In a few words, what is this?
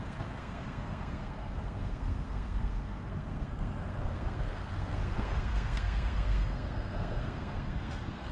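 streetcar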